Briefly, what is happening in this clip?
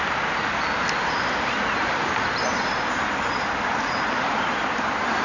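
Steady outdoor background hiss.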